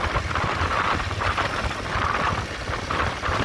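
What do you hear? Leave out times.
Motorcycle riding at road speed, wind rushing over the microphone with the engine running underneath.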